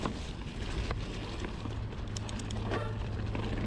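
Intense Sniper T mountain bike ridden over dirt singletrack: tyres rolling and crackling on the trail, with scattered clicks and rattles from the bike and a short run of quick ticks a little past halfway. Wind rushes over the microphone, and a low steady rumble sets in about halfway through.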